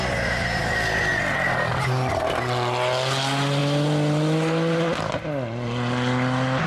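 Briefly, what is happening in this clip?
Toyota GR Yaris's turbocharged three-cylinder engine revving hard through the gears, its pitch climbing and dropping repeatedly as the car is thrown through tight corners, with tyres squealing and skidding in places.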